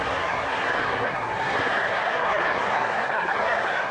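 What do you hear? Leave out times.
Passenger train hauled by an electric locomotive passing at speed, a steady rushing noise of wheels on rails.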